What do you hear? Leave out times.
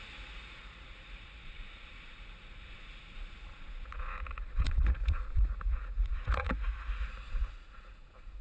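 Air rushing over a paraglider pilot's helmet-mounted camera on final approach.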